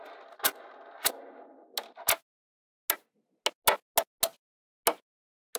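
Small magnetic balls snapping together with about a dozen sharp, irregularly spaced clicks as strips of balls are pressed onto the build. A softer continuous rattle of balls shifting against each other runs under the clicks for the first two seconds or so.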